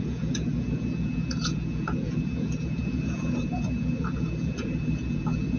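A steady low hum with a fast, even flutter, with faint scattered ticks and clicks while a wire is being soldered onto a circuit board joint.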